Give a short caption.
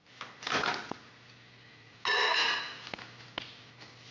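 Samsung microwave oven being loaded with a plate: a series of sudden clunks and clatters from the door and the dish.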